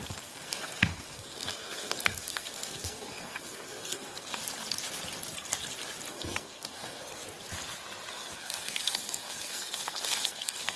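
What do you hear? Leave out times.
Wet mud being mixed and kneaded by hand on the ground: watery squelching with a steady trickle and scattered short wet slaps and clicks.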